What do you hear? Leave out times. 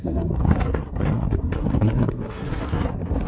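Strong wind buffeting the microphone: a loud, low rumble that rises and falls in gusts.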